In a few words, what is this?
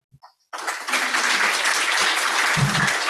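applause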